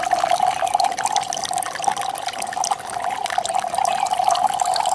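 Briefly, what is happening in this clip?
Water splashing steadily from a stoneware-jar fountain: a thin jet pours into the mouth of a glazed stoneware jar, and the splashing carries a steady hollow note.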